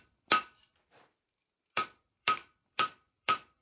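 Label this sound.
blacksmith hammer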